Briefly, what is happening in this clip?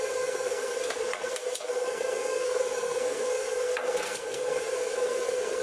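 Stand mixer motor running steadily at one constant pitch while beating pound cake batter as flour and buttermilk are worked in, with a few light clicks along the way.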